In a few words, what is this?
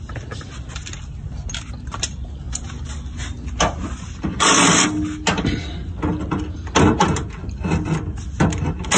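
power tool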